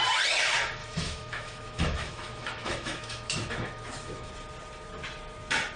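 Knocks and scuffs of a man climbing a stepladder and handling a circular saw under ceiling joists, the saw not yet cutting. A short loud rush of noise comes just after the start, then several separate knocks, the sharpest near the end.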